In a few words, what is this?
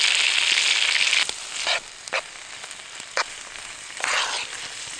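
frying pan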